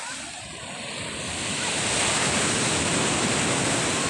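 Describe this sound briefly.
Surf on the shore: a wave breaks and washes up.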